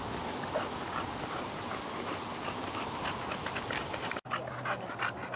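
A bulldog panting in quick, noisy breaths over a steady background hiss, with a brief break in the sound about four seconds in.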